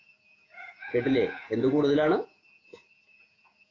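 A rooster crowing once, a call of about one and a half seconds in two parts, starting about a second in.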